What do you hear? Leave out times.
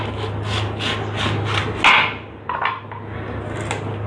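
Crisp irregular cracks and snaps as the outer sheaths of a banana stem are broken and peeled away by hand on a wooden board.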